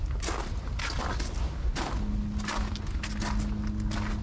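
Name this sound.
footsteps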